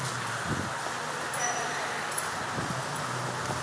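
Steady background noise of a parking garage, with two soft low thumps, one under a second in and one near three seconds.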